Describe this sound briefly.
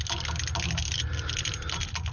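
Irregular metal clinks and rattles of hand tools, chain pliers among them, working the sector shaft of a Sheppard M100 steering box loose, over a steady low hum.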